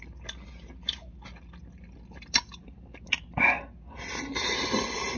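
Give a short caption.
A person eating cup ramen noodles with chopsticks.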